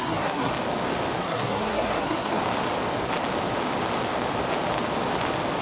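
Steady, indistinct gymnasium noise during a basketball game: crowd and players blurred into an even hiss, with a few faint knocks.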